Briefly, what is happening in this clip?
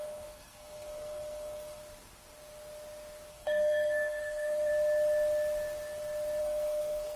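Tibetan singing bowl struck with a mallet and left to ring, marking the close of a meditation.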